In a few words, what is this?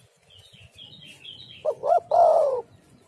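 dove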